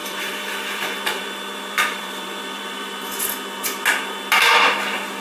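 Scissors snipping through the thick velour seam corners of a cushion cover: a few separate snips, the loudest about four and a half seconds in.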